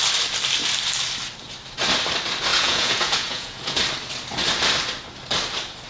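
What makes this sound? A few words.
paper wrapper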